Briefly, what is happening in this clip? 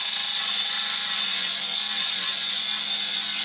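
Power drill boring a 3/16-inch hole through the sheet-metal cover of a wiring trough.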